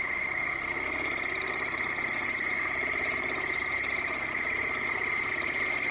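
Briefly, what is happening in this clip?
SIEG X1L mini milling machine running an end mill through a steel workpiece.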